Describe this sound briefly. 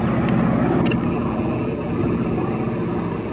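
Piston engines of two vintage biplanes droning in flight, the engine note rising and falling as they fly past.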